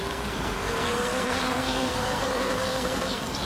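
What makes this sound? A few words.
honeybees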